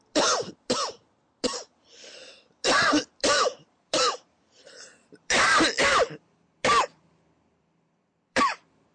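A man coughing hard in a fit of about ten loud coughs in clusters, with breaths drawn in between them; the last cough comes near the end after a short pause.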